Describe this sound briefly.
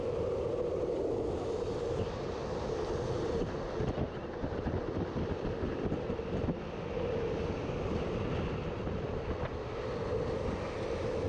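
Longboard wheels rolling fast on asphalt down a hill, under heavy wind noise on the microphone.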